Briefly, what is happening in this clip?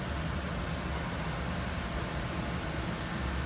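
Automatic deburring machine running steadily, with its rotating brush heads spinning.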